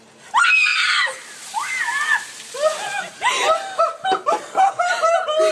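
People screaming high-pitched as ice-cold water is dumped over them in a cold water challenge, starting about half a second in after a brief hush and going on in repeated shrieks, with water splashing.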